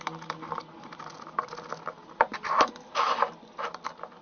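Hands handling plastic FPV goggles and screwing their antennas on: an irregular run of small clicks, taps and rustles, the loudest a little under halfway and about two-thirds in, played at double speed.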